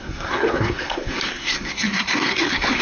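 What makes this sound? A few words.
fire-lighting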